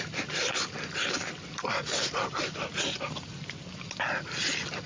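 Close-up mouth sounds of a person eating roast chicken with his fingers: wet lip-smacking, sucking on his fingers and chewing, with sharp clicks about two and four seconds in.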